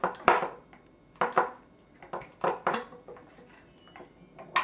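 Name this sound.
rolling ball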